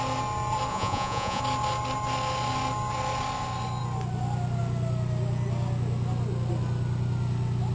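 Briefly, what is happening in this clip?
Fire engine sirens wailing, several pitches rising and falling over one another as the trucks pass.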